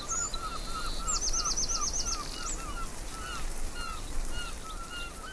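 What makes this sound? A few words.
canoe paddle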